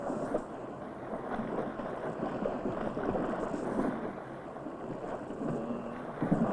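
Water splashing and sloshing as several people wade through a shallow river, in an uneven, continuous rush.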